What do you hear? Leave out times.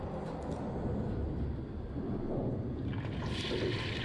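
Fish frying in hot oil in a pot on a propane camp stove.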